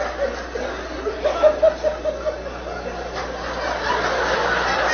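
A person laughing in a run of short, high-pitched, stuttering pulses, then audience laughter swelling from about four seconds in.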